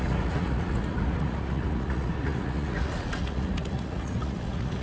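Freight cars of a long mixed freight train rolling through a grade crossing: a steady low rumble, heard from inside a car.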